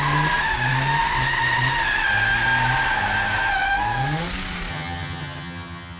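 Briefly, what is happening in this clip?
BMW E30's M42 1.8-litre four-cylinder revving up and down while the rear tyres squeal through a drift.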